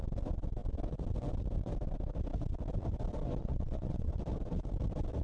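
A boat's motor running steadily, heard from on board as a continuous low rumble.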